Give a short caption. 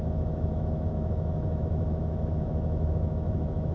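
A heavy-machinery diesel engine idling steadily at an even low speed.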